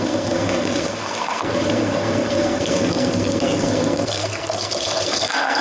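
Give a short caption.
Tap water running and splashing into a stainless steel sink and across a wet countertop.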